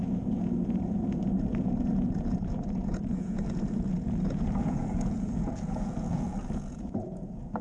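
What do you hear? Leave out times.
Mountain bike rolling along a dirt trail: a steady rumble of the tyres on the ground and the bike shaking, with a few short clicks and knocks over bumps.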